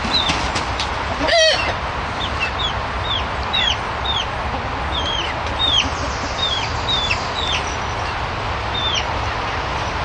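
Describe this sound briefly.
Young chickens peeping.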